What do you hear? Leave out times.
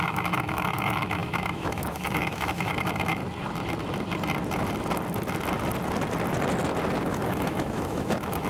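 Wind rushing over the microphone of a camera riding along a lane, mixed with road noise.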